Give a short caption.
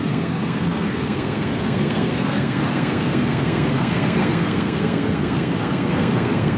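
Freight train of tank wagons rolling past at speed: a steady, loud rumble of wheels on rails.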